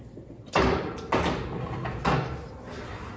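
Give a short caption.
Metal baking pan set onto a wall oven's rack and the oven door pushed shut: three sharp knocks.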